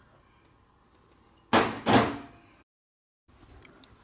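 Two loud thuds about half a second apart, each dying away quickly, then a moment of dead silence.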